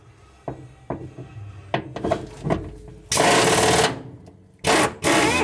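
Impact wrench hammering in three short bursts, about three and a half, five and five and a half seconds in, as it loosens rusted inner-fender-to-cab bolts. A few light clicks come first, as the socket is set on the bolt.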